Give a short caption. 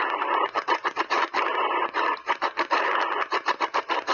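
Sihuadon D-808 shortwave receiver in upper-sideband mode giving a steady band-noise hiss as it is tuned up through the 15-metre band, with the sound cutting out briefly in quick runs as the dial is stepped.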